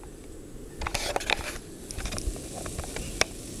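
A potato pancake frying in a pot on a backpacking gas canister stove: crackling and light clicks start about a second in, over a steady low rush.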